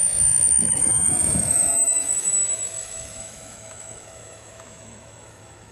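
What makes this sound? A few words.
RC jet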